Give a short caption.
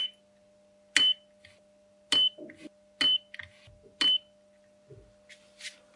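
AWithZ handheld battery spot welder firing onto metal connection strips on 18650 cells: each weld is a sharp snap with a short high beep.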